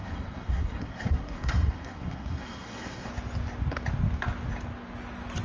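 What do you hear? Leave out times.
Screwdriver tip and fingers pushing wiring into the aluminium wire channel of an e-bike battery tray: faint scattered clicks and scrapes with soft handling knocks.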